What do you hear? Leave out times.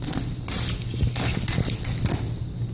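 Skunk biting and chewing a piece of egg omelet.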